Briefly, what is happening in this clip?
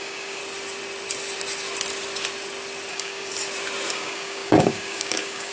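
Flush side cutters snipping the excess component leads off a soldered circuit board.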